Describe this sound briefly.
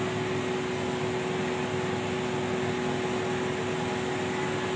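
Electric grinding machine running steadily with a constant motor hum, milling dried red chillies into powder; it starts abruptly.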